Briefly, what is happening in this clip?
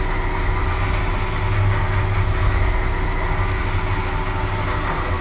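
A steady low hum and rumble, even throughout.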